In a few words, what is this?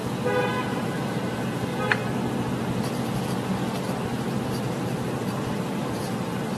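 pencil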